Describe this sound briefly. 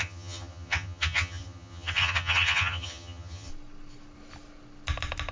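Typing on a 60% mechanical keyboard with Novelkeys Cream switches, broken in, lubed and filmed, under ASA-profile keycaps: fast runs of key clacks.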